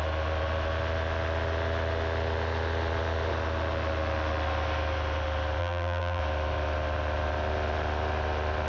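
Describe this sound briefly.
Engine and propeller of an open-frame ultralight aircraft droning steadily in cruising flight, with wind rushing past the open-air microphone. The engine note shifts slightly in pitch a couple of times.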